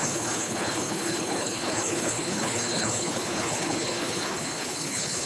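Heavy trucks' diesel engines running steadily, a continuous low engine drone with a hiss on top.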